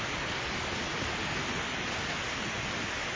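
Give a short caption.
Flash-flood river torrent: a fast, swollen flow of muddy water rushing loudly and steadily.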